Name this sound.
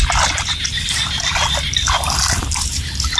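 wading footsteps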